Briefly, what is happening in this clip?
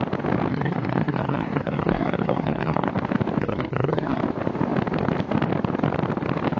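Steady rushing wind noise on the microphone of a handlebar-mounted camera, mixed with tyre noise, as a bicycle rolls along a paved trail.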